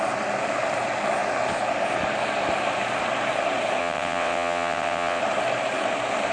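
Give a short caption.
Steady, unbroken rushing of floating pond fountain aerators spraying water.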